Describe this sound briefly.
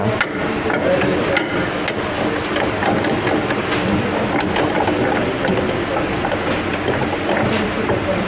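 Sharp metallic clicks and clanks of the spur gears in an opened Mahindra Jeep gearbox as a gear is slid along its shaft and meshed by hand.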